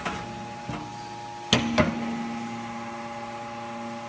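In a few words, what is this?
metal baler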